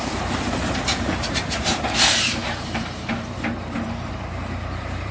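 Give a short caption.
Scania truck's diesel engine running with a steady low rumble as the truck and its cargo trailer pull away.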